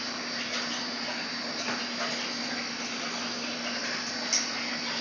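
Electric fan running steadily: an even airy hiss with a constant low hum.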